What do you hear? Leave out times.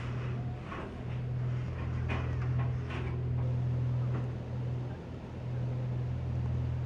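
Outdoor sound of a rain-swollen river rushing, with wind on the microphone over a steady low hum.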